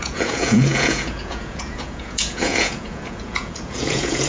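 People slurping cold soybean-milk broth straight from their bowls, with a brief low hum of a voice about a second in. A single sharp click about halfway through.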